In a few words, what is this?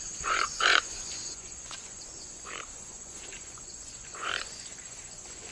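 toucan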